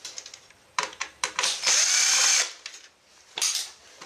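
Einhell cordless drill/driver running in one short burst about two seconds in, backing a screw out of a printer's sheet-steel frame. Sharp clicks and small metallic knocks come before and after it.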